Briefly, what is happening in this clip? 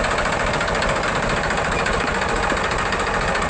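Diesel engines of a Massey Ferguson tractor and a JCB backhoe loader running steadily.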